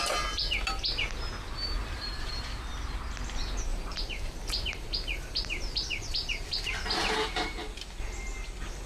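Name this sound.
chicken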